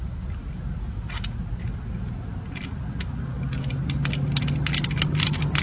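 Spectre hose clamp, a worm-drive clamp housed in an anodized aluminum cover, being turned with a flathead screwdriver: small metallic clicks, a few scattered at first, then coming quickly over the last two seconds as the clamp tightens.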